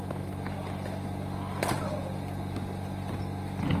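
Outdoor basketball game on an asphalt court: a few scattered knocks from the ball and players' feet over a steady low hum, with the sharpest knock about two seconds in.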